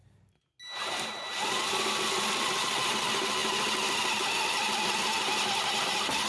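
Power drill with a step drill bit boring a bolt hole through the sheet-metal panel, starting about a second in and running steadily with a high whine.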